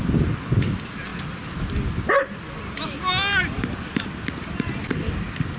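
Voices on an outdoor sports field, with a sharp rising high yelp about two seconds in and a brief wavering high-pitched whine just after it.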